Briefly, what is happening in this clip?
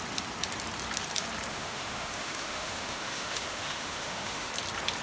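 Rain falling steadily.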